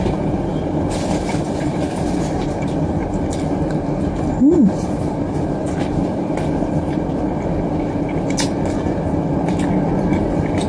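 A person chewing food, with faint wet mouth clicks over a steady room hum, and a short hummed 'mm' from her voice about four and a half seconds in.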